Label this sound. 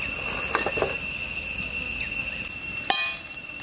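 insects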